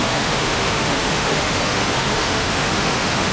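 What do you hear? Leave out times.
Mountain creek cascading over boulders in a run of small falls: a steady, even rush of water.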